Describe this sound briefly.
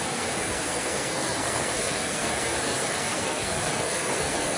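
Steady night-time forest ambience: an even rushing noise with a constant high hiss on top.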